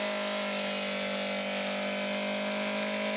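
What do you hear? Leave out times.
Car doing a long burnout: its engine is held at high, steady revs while the tyres spin and smoke.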